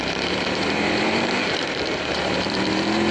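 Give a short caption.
Buell 1125R's V-twin engine pulling up through the gears.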